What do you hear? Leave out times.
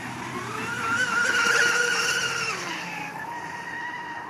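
Aeromarine Jesse James 21 RC speedboat running at speed on a Leopard 4074 brushless motor and three-blade X440 propeller: a high electric whine that climbs and falls in pitch.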